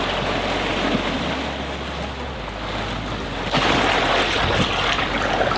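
Sea water rushing and foaming along a moving sailboat's hull and wake: a steady loud wash that grows louder about three and a half seconds in.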